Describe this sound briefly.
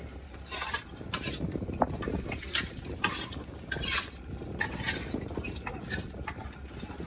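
A fishing boat's engine runs with a steady low hum under irregular knocks and slaps as fish are picked off the wet deck by hand and tossed into plastic baskets.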